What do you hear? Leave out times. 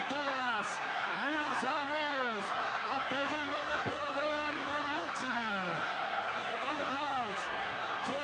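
A large arena crowd shouting and chanting: many voices call out in overlapping rising-and-falling shouts over a dense, unbroken crowd noise.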